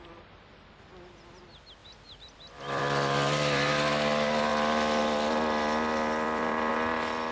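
Small two-stroke moped engine running at a steady pitch, coming in suddenly about two and a half seconds in and fading away near the end as the moped rides off.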